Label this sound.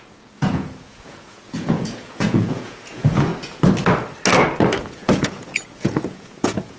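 door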